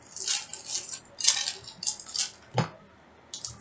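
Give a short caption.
Hockey card boxes and packs being opened and the cards handled: irregular crinkling and rustling of wrappers and light clicks, in short bursts with brief pauses between.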